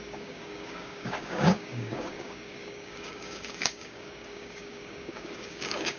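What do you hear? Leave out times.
Rustling and light taps of a shrink-wrapped record box being handled as its plastic wrap is worked loose.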